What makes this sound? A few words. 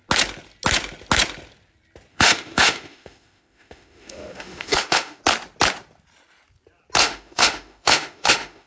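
pistol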